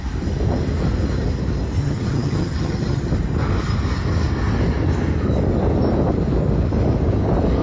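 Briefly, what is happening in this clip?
Double-stack intermodal freight train rolling past close by: a steady rumble and clatter of steel wheels on rail.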